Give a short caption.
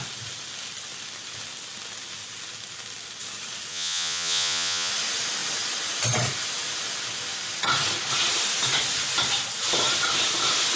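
Rice noodles sizzling in a hot wok over high heat, with a metal wok spatula scraping and knocking against the pan as they are tossed.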